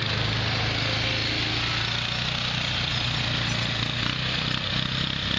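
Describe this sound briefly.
John Deere lawn tractor's engine running as it is driven over rough dirt ground, its pitch rising and falling with the throttle.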